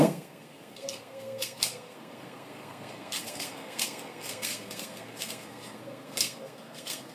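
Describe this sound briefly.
A 3x3 Rubik's cube being turned fast by hand.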